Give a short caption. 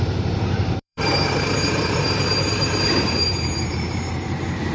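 GEK-class General Electric diesel-electric locomotive engine running with a steady low hum while it moves along the platform to couple to its carriages.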